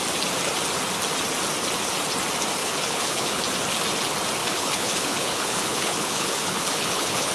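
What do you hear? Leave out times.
Steady rain-like hiss with a few faint scattered ticks, unchanging throughout.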